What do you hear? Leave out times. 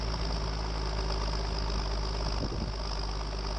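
Ford TW-25's turbocharged six-cylinder diesel engine running steadily as the tractor drives along.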